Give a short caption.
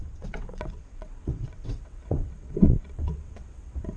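Close handling noise: irregular small clicks, taps and knocks of something being touched and moved right by the microphone, as the camera is settled on the table.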